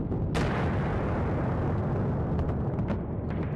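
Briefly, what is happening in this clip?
Fireworks going off in a dense, continuous barrage of bangs, very loud throughout.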